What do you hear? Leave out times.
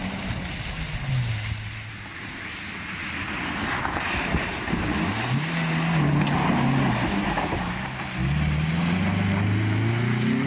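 Rally cars at full throttle on a wet gravel stage, engines revving hard and rising and falling in pitch over and over with gear changes and lifts off the throttle. Bursts of rushing noise come as the tyres throw up gravel and water.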